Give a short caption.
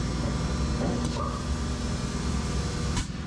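Plastic injection moulding machine running on the factory floor.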